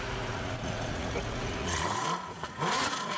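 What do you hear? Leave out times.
Lamborghini Aventador's V12 on its stock exhaust revved in a run of quick throttle blips, the pitch sweeping up and down.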